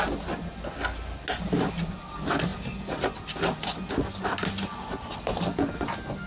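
Scattered light taps, scrapes and knocks as puppies scramble and play among cardboard boxes and toys, irregular and close together, with a sharper knock about one and a half seconds in and another near the end.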